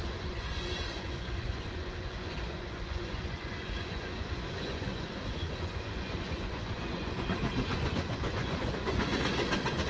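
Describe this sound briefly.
Loaded-or-empty coal hopper cars of a freight train rolling steadily past on the rails, wheels clicking over the rail joints, with a faint high whine over the rumble.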